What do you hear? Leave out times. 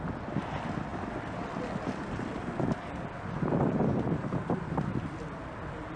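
City street noise heard from a moving bicycle: a steady rush of wind on the action camera's microphone over passing traffic.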